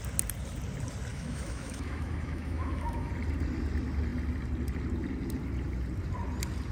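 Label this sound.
wind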